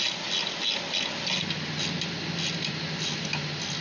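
Ratcheting wrench clicking in quick, uneven strokes, about three or four clicks a second, as a nut is run down on a suspension bracket at the control arm. A steady low hum comes in about one and a half seconds in.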